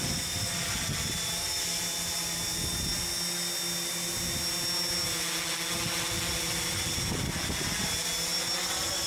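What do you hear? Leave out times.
XAircraft X650 quadcopter's four brushless motors and propellers running with a steady whine of several high tones over a dense hum, as the drone descends and sets itself down on its GPS auto-land.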